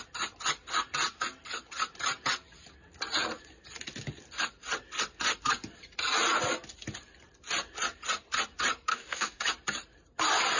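Steel trowel scraping and chopping stiffening stucco mud on a metal hawk in rapid strokes, several a second, with longer scrapes about six seconds in and near the end. The mud has begun to set into chunks and is being reworked into patch material.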